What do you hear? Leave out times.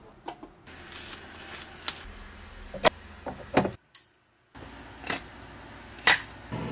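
Handling of darkroom film-developing gear.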